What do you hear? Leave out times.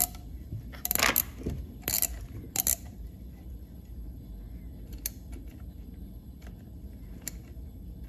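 T-handle tap wrench clicking as the tap is backed out of newly cut threads in a chainsaw engine case.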